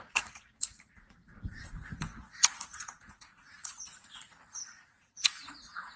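Close-miked chewing of raw baby corn: irregular crunches with wet mouth clicks and lip smacks.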